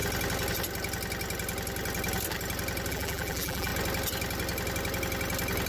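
Case Ingersoll garden tractor engine running steadily, its cooling fan spinning. The sound drops slightly about half a second in and cuts off suddenly near the end.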